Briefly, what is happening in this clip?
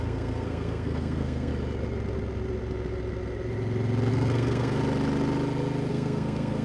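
Honda Africa Twin's parallel-twin engine riding through the gears: the revs climb and drop back several times, changing pitch in steps as gears are shifted on the manual gearbox.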